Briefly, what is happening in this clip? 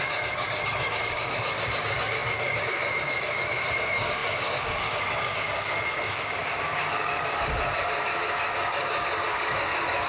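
HO scale model train running on the layout's track: the small electric motor of the locomotive gives a steady high whine over the rapid, even clicking of the wheels on the rails.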